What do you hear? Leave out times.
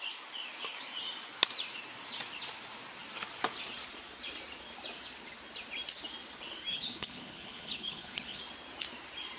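Birds chirping in the forest.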